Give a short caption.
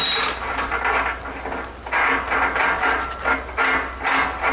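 A loud ringing metal clang.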